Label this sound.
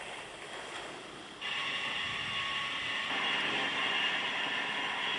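winch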